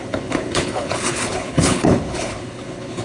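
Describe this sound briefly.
Scissor blade slitting the packing tape along a cardboard box's seam: irregular clicks, snips and short scrapes against the cardboard.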